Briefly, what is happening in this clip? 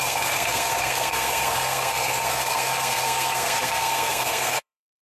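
Steady splashing of thin water jets spraying from a perforated pipe into a plastic bottle, over the low steady hum of a 3 V submersible mini water pump.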